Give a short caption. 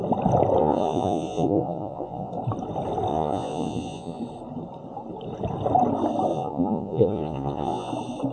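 Scuba diver breathing through a regulator underwater.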